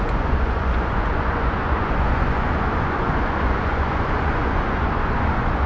viadukt Vodole, Slovenia - under traffic
highway traffic from above, below long concrete viaduct
Malečnik, Slovenia, 16 August 2013